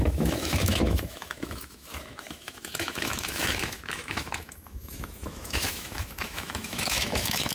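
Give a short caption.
Hands rummaging through a clear plastic storage bin of bottles and containers: irregular knocks, clatters and rattles of plastic being shifted about.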